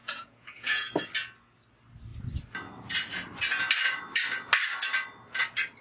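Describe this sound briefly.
Metal clinks and clanks of a large adjustable wrench working the bicycle's rear axle nuts as they are broken loose.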